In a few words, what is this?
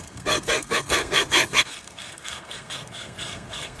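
wire saw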